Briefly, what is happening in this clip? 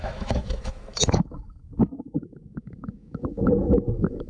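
Muffled low rumbling with irregular knocks and clicks: handling noise and water against a kayak hull, heard through a waterproof action-camera housing while a fish is fought on rod and reel.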